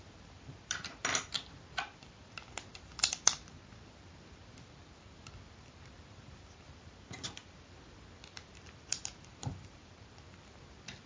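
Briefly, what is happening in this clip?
Plastic Lego bricks clicking as they are handled and pressed together by hand.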